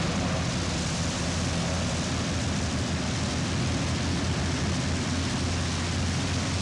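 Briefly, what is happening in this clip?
Rolls-Royce V12 aero engine on a ground-run trailer running at power with its propeller turning: a loud, dense, steady engine and propeller noise.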